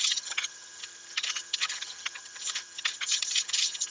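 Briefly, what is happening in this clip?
Tiny plastic micro building bricks clicking as they are handled and pressed together, in irregular runs of small clicks with a few denser clusters.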